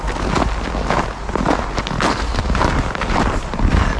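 Footsteps crunching in trampled snow at a walking pace, about two steps a second, over a steady low rumble.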